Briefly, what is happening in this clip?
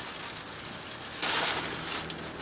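Busy food-stall kitchen noise.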